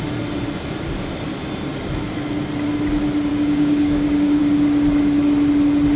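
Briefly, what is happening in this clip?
Jet airliner heard from inside the cabin: steady engine and cabin noise with a constant hum tone.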